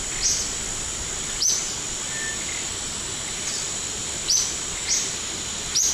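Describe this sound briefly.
Forest ambience: a steady high-pitched insect drone.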